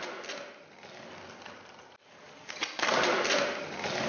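Skateboard wheels rolling on a concrete floor, with scattered clicks and clacks from the board. The sound drops out briefly about two seconds in and comes back louder about three seconds in.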